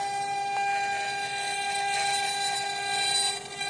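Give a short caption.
Multi-spindle four-axis CNC wood router running, its high-speed spindles giving a steady high whine while the bits carve wood, with a shifting hiss of cutting over it.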